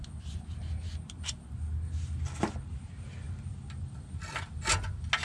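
Hose clamp being fitted around a loose, rusted exhaust tailpipe: scattered light metallic clicks and rubbing as the clamp and pipe are handled, with a quick run of sharper clicks near the end, over a steady low rumble.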